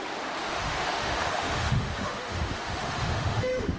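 Creek water rushing over rocks in a shallow riffle: a steady wash that grows a little louder, with uneven low rumbling beneath it.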